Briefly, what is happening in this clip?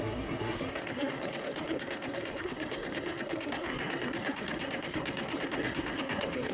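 Food-factory machinery running with a steady hum.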